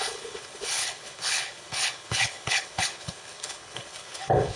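A hand scraping chopped parsley off a wooden chopping board into a glass mixing bowl: soft, repeated rubbing swishes, then a few light taps, and a couple of louder knocks near the end.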